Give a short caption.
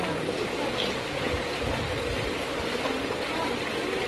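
Steady trickle of running water through a shallow rocky stream pool, with people talking in the background.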